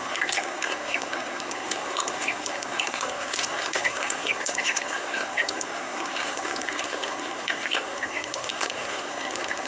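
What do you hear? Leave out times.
Ducklings dabbling and drinking from a shallow glass dish of water.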